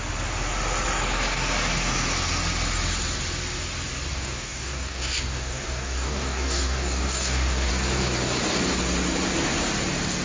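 Steady low electrical hum with hiss from a sound system being wired up, with a few sharp clicks about five to seven seconds in.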